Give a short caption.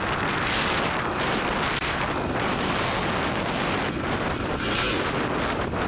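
Off-road motorcycle engine running while riding, with heavy wind noise on the microphone.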